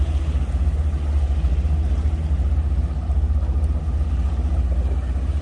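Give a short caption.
Small fishing boat under way at trolling speed: its outboard motor runs steadily, with wind rumbling heavily on the microphone.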